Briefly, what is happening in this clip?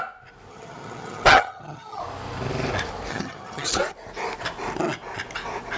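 A Saint Bernard puppy and a small terrier-type dog at play.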